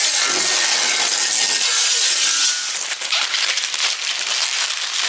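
Plastic protective film crinkling and rustling as it is pulled off the rim of a forged alloy wheel. It is densest for about the first three seconds, then thins to lighter crinkles and small ticks.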